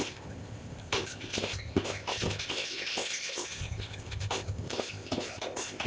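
Bangladesh Railway intercity passenger coaches passing close by, their wheels clattering and clinking irregularly over the rails, with a hiss rising through the middle seconds.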